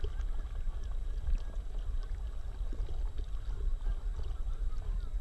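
Pool water sloshing and lapping around a head-mounted action camera as a dog swims, a low, choppy rumble with small splashes from its paddling.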